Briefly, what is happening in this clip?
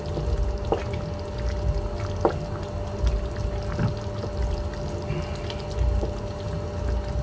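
Thick bolognese sauce simmering in a frying pan while a wooden spoon stirs and scrapes through it, with faint wet bubbling and soft ticks. Late on there is a quick run of three or four sharp knocks as the spoon is tapped on the pan and laid across it.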